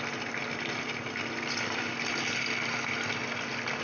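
Coated chicken pieces deep-frying in hot oil in a kadai: a steady sizzle with small scattered crackles.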